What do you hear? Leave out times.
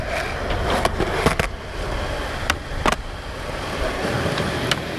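Chip brand skateboard rolling over skatepark concrete and asphalt: a steady rumble of the wheels broken many times by sharp clacks of tail pops and landings.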